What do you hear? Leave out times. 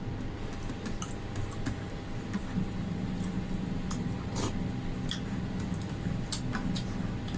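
Eating rice by hand: fingers squishing and gathering rice on a plate.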